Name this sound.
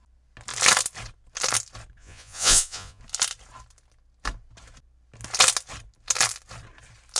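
slime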